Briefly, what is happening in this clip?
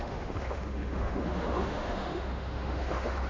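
Water rushing and splashing in uneven swells over a steady low rumble, the sound of a boat moving through water.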